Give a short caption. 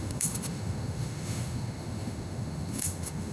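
Scissors snipping through water spinach stems.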